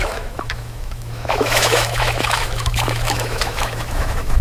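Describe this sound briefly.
Pike splashing at the surface beside the boat as it is reeled in on a baitcasting reel, in two splashy bursts, over a steady low hum.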